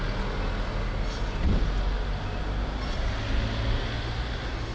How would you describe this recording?
“Monday May 18th walk at noon in the time of covid19” Soundwalk, Chapter LXXX of Ascolto il tuo cuore, città. I listen to your heart, city. Monday May 18th 2020. Walk all around San Salvario district, Turin, sixty nine days after (but day fifteen of Phase II and day I of Phase IIB) of emergency disposition due to the epidemic of COVID19. Start at 11:50 a.m., end at h. 00:36 p.m. duration of recording 45’47”, The entire path is associated with a synchronized GPS track recorded in the (kml, gpx, kmz) files downloadable here: